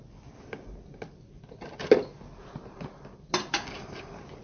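Long metal tweezers clicking and knocking against a plastic tub and the soil inside it, a few scattered sharp clicks with the loudest pair about three and a half seconds in.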